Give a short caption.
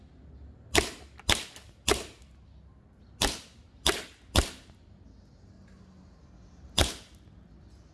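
Army Armament R18 Glock 18C replica, a green gas blowback airsoft pistol, firing shot after shot.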